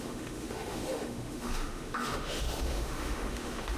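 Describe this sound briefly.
Wooden spoon stirring thick crushed-tomato sauce in a metal pot: faint, steady wet stirring with a few soft knocks and scrapes of the spoon against the pot.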